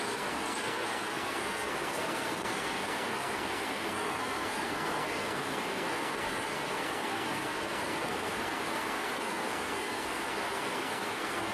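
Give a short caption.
Small DC motor of a speed-control trainer running at low speed: a steady, even whirr with no clear change in pitch as its speed is slowly raised.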